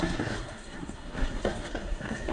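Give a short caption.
Santa Cruz V10 downhill mountain bike descending a rough trail at speed: tyres rolling over dirt and rocks with the bike rattling and knocking over the bumps, and a heavy rumble of rushing air.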